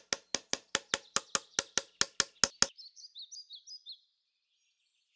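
Rapid hammering: a quick run of about seventeen evenly spaced knocks, some five a second, lasting about three seconds, followed by a few short high bird chirps.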